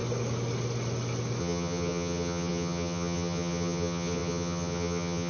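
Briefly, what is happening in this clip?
Bathroom exhaust fan running: a loud, steady electric hum with an even hiss above it.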